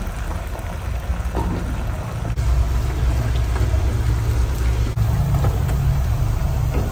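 Hot oil sizzling steadily as puffed sticky-rice cakes deep-fry in a frying pan, with a low rumble underneath from about two and a half seconds in and a couple of faint clicks.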